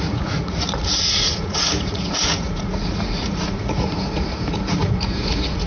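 Mukbang eating sounds: spaghetti being slurped, with a disposable razor used as a fork clicking against the takeout container. Two sharp clicks, about two and two and a half seconds in, are the loudest.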